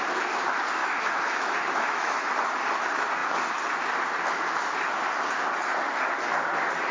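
Audience applauding, a steady, even clapping that keeps up at the same level throughout.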